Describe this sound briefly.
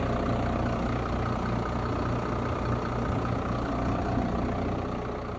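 Iveco Trakker hooklift truck's diesel engine idling steadily.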